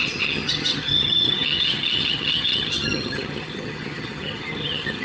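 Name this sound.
wildlife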